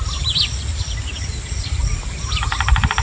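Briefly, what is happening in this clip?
Small birds chirping and calling throughout over a low steady rumble.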